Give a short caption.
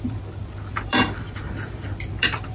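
Chopsticks and a spoon clicking against a plate of ramyun noodles.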